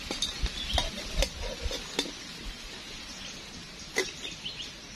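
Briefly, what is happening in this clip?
Scattered sharp clicks and knocks.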